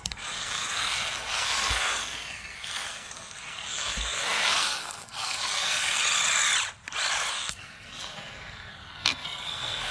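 Tamiya DF-03 Dark Impact electric 4WD RC buggy's motor and drivetrain whining, rising and falling in pitch as it speeds up and slows down several times.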